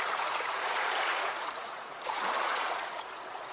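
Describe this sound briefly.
Moving water.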